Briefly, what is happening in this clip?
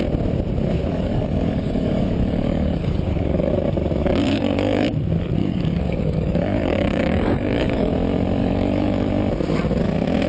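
Dirt bike engine revving up and down again and again as the throttle is opened and closed through the track's straights and turns, heard close from the rider's helmet.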